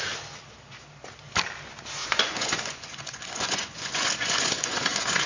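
Rustling and handling noise as parts and tools are moved about on a workbench, with a sharp knock just under one and a half seconds in and a denser stretch of rustling through the second half.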